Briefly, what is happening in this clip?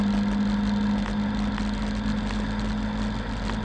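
Lada 2109 race car's four-cylinder engine heard from inside the stripped cabin: held steady at high revs.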